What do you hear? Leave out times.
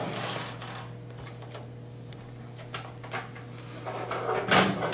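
Hands handling the printer's hard plastic housing and a loose black plastic side panel: rustling and scraping.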